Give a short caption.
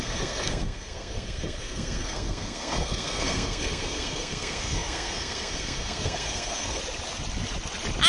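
Seawater surging and lapping against rock walls in a narrow channel, with wind buffeting the microphone in low gusts.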